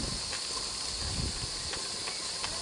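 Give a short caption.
Stuart model beam engine running on live steam: a steady hiss of steam with quick, light mechanical ticking from the engine.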